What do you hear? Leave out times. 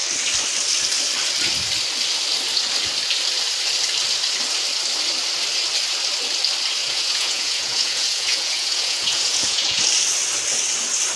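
Heavy rain pouring down steadily, an even dense hiss of water on paving, plants and roof.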